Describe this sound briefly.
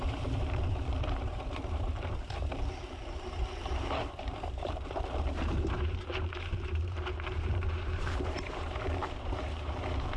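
Wind rumbling on the microphone while riding a mountain bike, over a steady droning hum, with a few sharp rattles and clicks.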